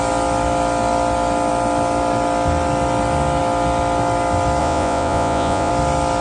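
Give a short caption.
Pressure washer running with a steady hum while its wide-fan white tip sprays water, rinsing soap foam off a pickup truck's body and windows with a continuous hiss.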